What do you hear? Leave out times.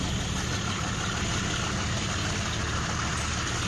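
Two Indian Railways diesel trains passing on parallel tracks: the heavy chugging of a goods train's twin diesel locomotives mixed with the clatter of wagon and coach wheels over the rails.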